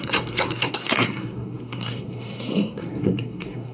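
A baralho cigano (Lenormand) card deck being shuffled by hand: a quick run of card clicks in the first second or so, then softer sounds of cards being laid down on a table, with one louder tap late on.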